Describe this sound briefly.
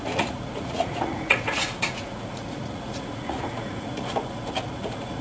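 Small metal nuts and bolts clicking and clinking as they are fitted by hand into the slots of a wooden 3D-printer frame.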